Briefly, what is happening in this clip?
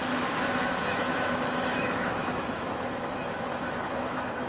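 Auto-rack freight cars rolling by on steel rails, a steady rumble of wheels on track.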